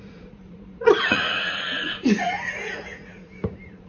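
A woman laughing breathily for about two seconds, starting about a second in.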